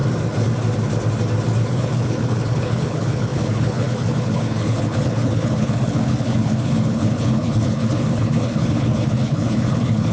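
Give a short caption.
A 468 cubic-inch big-block Chevrolet V8 in a 1970 Chevelle SS idling steadily.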